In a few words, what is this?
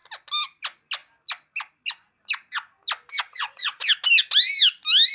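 parakeet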